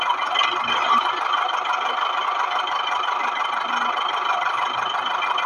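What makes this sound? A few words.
engine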